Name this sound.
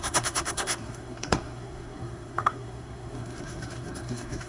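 fiberglass pen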